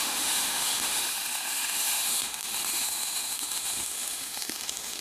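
Meatballs in tomato sauce sizzling in a frying pan over a wood fire, a steady hiss with the fire giving sharp snaps now and then.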